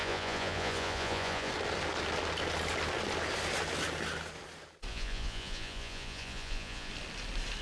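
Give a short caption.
Rain falling on the fabric roof of an ice-fishing hut, heard from inside.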